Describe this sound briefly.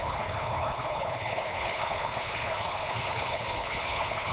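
Steady, loud rush of freefall wind across a skydiving camera's microphone.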